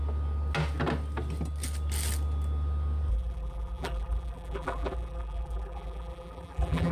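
A white plate set down on a glass refrigerator shelf, clinking and scraping a few times over a steady low hum from the open refrigerator. Near the end there is a louder knock and thump, and the hum stops.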